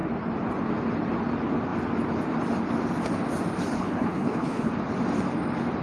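Steady rushing background noise with a faint low hum, starting just after the recording begins.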